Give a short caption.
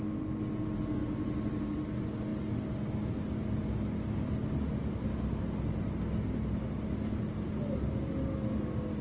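MAZ 205 city bus under way, heard from inside the passenger cabin: a steady engine and drivetrain drone with a low hum and a brief rising whine now and then.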